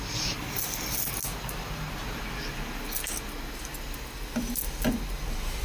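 Scattered light clicks, taps and rustles of handling: objects being moved and the phone being carried, over a steady low hum.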